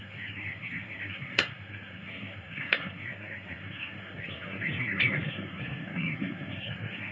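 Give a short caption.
Birds chirping steadily over a low hum on an old film soundtrack that carries nothing above about 4 kHz, with five sharp clicks scattered through.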